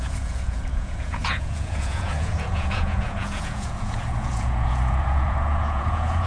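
A dog rolling on its back in grass, making soft, drawn-out vocal sounds that grow stronger in the second half, with a few short rustles and clicks, over a steady low rumble.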